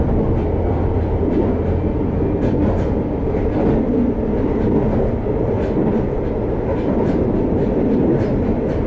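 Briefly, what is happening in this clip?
JR Hokkaido 733 series electric train running between stations, heard from inside the motor car: a steady rumble of wheels on rail with scattered clacks over rail joints.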